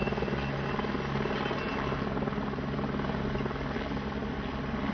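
A helicopter's rotor chopping steadily overhead, with a steady low hum, as team support cars drive past close by.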